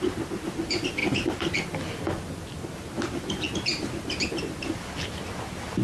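Oil pastel being worked on paper by hand: soft scratchy rubbing strokes and light taps, with two clusters of short, high, squeaky chirps, one about a second in and one near the middle.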